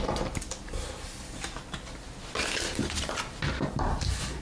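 Tarot cards being handled: faint paper rustles and light clicks of cards slid and tapped on the table, busier in the second half.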